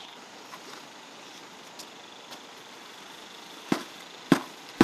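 A basin of wet cement mortar being knocked down upside down to empty it: four sharp knocks about half a second apart in the second half.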